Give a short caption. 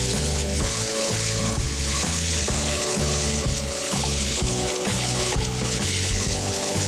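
Vegetables sizzling in hot oil in a nonstick wok as they are stir-fried, the spatula stirring them through the pan. The sizzle is a steady hiss throughout.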